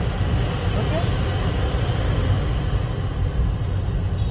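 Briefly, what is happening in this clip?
Car cabin noise while driving in city traffic: a steady low rumble of engine and tyres.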